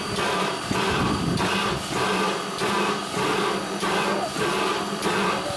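1910 Baldwin steam locomotive working, its exhaust chuffing in a steady rhythm of about two beats a second.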